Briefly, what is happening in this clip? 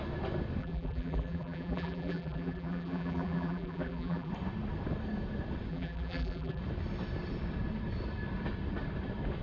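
A passenger train running at speed, heard from beside its coach: a steady rumble of the wheels on the track with scattered sharp clicks.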